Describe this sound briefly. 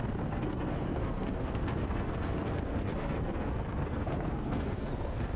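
Wind rushing over the camera microphone on a moving motorcycle, a Honda CB500X's parallel-twin engine running underneath the wind noise.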